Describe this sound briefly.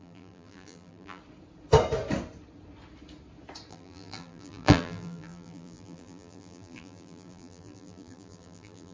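Stainless steel mesh strainer full of spaghetti being shaken to drain it over a metal pot.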